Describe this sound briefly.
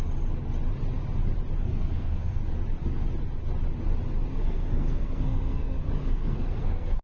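Truck engine running steadily as the truck drives along, a loud, deep drone heard from inside the cab.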